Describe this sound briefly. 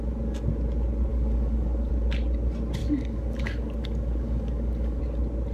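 Close-up eating sounds: pomelo segments being peeled of their membrane and chewed, with scattered small wet clicks and crackles from the fruit and mouth. A steady low hum runs underneath.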